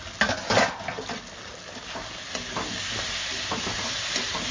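Potato and radish pieces sizzling in oil and spice paste in an aluminium wok, stirred and scraped with a metal spatula, the masala fully fried down. A couple of loud metal clanks about half a second in, and the sizzle grows louder from about two and a half seconds in.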